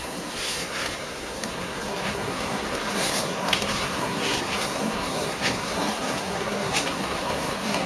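A folded paper cut-out stuck together with wet tempera paint being slowly peeled open, giving faint scattered sticky ticks and paper rustles.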